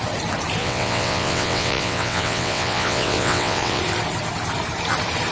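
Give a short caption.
Pool water churning and splashing steadily as a small dog in a life vest paddles through it.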